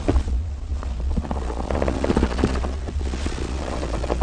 Sound effects > Vehicles
Leather Car Seat 1
Leather seat in a Jeep Wrangler Sahara. Sound of someone sitting in the chair, and movement in the chair.
chair, seat, leather